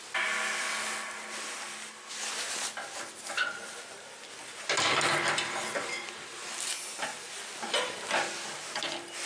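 A ratchet wrench and socket unscrewing a seized brass valve from the threaded fitting of a steel propane tank: metal creaking and scraping as the threads turn, loudest about halfway through, with a few sharp clicks near the end. The valve has been broken free and is now being turned out by hand.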